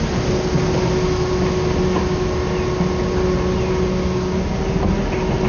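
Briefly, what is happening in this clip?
Kobelco SK200 long-reach excavator's diesel engine running steadily under digging load, with a steady whine over the drone.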